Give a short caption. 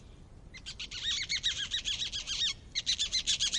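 Otters calling while mating.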